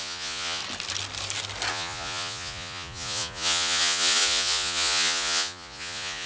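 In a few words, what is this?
plastic bag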